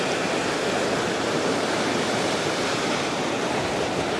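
Ocean surf washing over and around a rock shelf: a steady rush of breaking water and foam.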